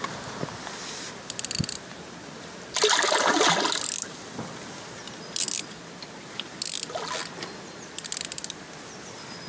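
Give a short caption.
Fishing reel clicking in short ratcheting bursts while a hooked carp is played close in, about six bursts.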